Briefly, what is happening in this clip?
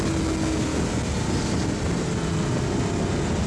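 GM 5.3-litre LS V8 (LM7) of a race car at full throttle, with heavy wind rush.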